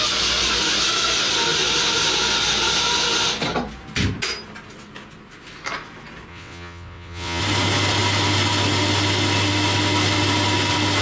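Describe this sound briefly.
A table saw blade shaving a wooden blank round while a cordless drill spins it in a homemade lathe jig.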